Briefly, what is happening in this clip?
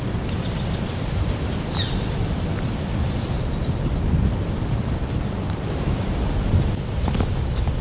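Outdoor woodland ambience: small birds giving scattered short, high chirps over a low steady rumble.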